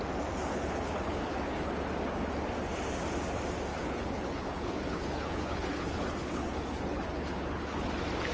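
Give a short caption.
Steady outdoor waterside ambience: wind on the microphone over an even, low hum, with no distinct event standing out.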